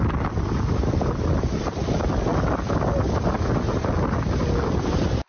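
Strong wind buffeting the microphone over sea surf, a loud rushing rumble that cuts off suddenly near the end.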